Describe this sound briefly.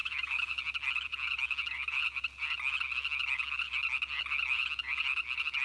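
Dense chorus of many frogs calling at once: a steady, unbroken mass of rapid, overlapping pulsed calls.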